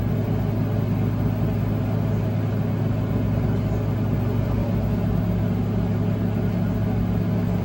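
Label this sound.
hum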